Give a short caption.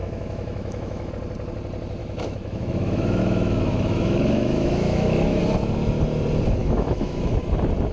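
Suzuki V-Strom's V-twin engine running steadily at idle.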